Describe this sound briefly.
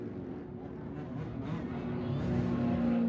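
Extra 330L aerobatic plane overhead, its six-cylinder Lycoming engine and propeller droning through an aerobatic climb.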